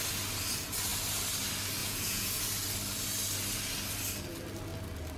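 Dosa batter sizzling on a hot iron tawa as a ladle spreads it in circles. The hiss drops away about four seconds in.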